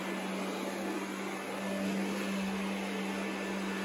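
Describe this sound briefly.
Royal upright vacuum cleaner running steadily as it is pushed back and forth over carpet: a constant motor hum under a rushing of air and brush roll.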